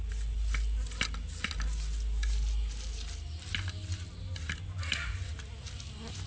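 Stone pestle grinding and scraping grated coconut and spice paste in a clay mortar (ulekan and cobek): irregular scrapes and taps over a low rumble.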